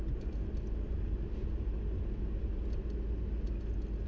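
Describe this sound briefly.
Vehicle driving on a rough dirt track: steady engine drone and low road rumble.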